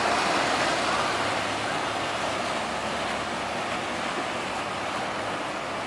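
Motorboat engine running with a steady low hum under the rushing of its wake on the canal water, easing slightly as the boat moves away.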